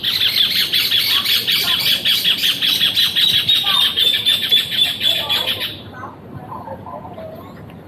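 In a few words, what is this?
animal call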